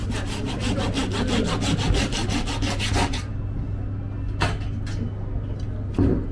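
A blade sawing through a whole bluefin tuna in fast, even rasping strokes, about eight a second, which stop a little past the halfway mark. Two sharp knocks follow, the second the louder, over a steady low hum.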